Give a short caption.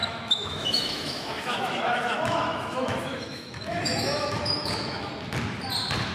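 Live pickup-style basketball game in a large gym: a basketball bouncing on the hardwood floor, many short high sneaker squeaks, and players' voices calling out.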